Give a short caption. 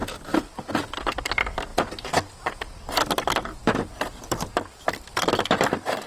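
Hammer blows on a chisel knocking set mortar out of the ribbed underside of a plastic shower base, the mortar cracking and breaking away in chunks. Irregular runs of sharp strikes with brief pauses between.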